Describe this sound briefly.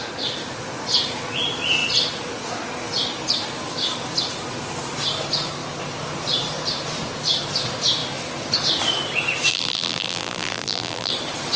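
Small birds chirping: many short, high notes, some with quick downward slurs, repeating irregularly over a steady low hum.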